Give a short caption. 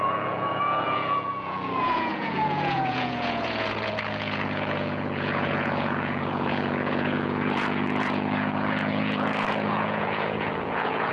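P-51D Mustang's Packard Merlin V-12 engine in a low flyby.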